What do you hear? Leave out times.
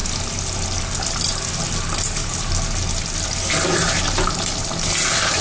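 Thick paneer curry simmering and bubbling in an aluminium kadai, with a low steady hum underneath.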